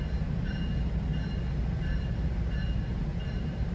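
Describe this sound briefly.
GO Transit commuter train heard from inside a passenger coach: a steady low rumble of the train rolling along the track.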